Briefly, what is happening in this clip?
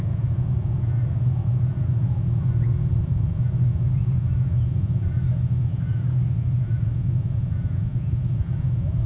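Steady low rumble of wind on an outdoor webcam microphone, with faint short bird chirps now and then.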